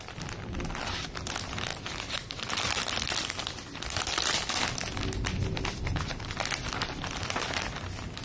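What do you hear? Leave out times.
Clear plastic packaging bag crinkling as it is opened and handled.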